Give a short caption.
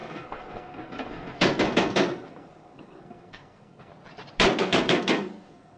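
Fist banging on a door.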